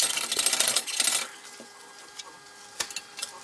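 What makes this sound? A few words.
welding arc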